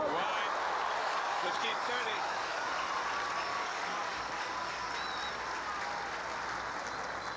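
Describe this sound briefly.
A long tennis rally.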